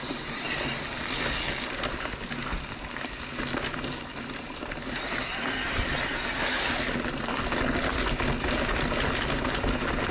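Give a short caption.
Mondraker Crafty Carbon R electric mountain bike ridden along a dirt trail: continuous tyre rumble and rattling of the bike, with wind buffeting the microphone and a few passing surges of hiss.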